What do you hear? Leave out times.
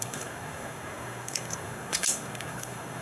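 Stainless steel gun-style cocking fidget slider being worked by hand: irregular sharp metallic clicks and clacks, often in quick clusters of two or three, with a few dull thumps.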